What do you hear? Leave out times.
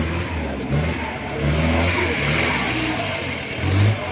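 Engine of an open-top jeep-style 4x4 revving up and down over and over as it crawls up a rough dirt trail.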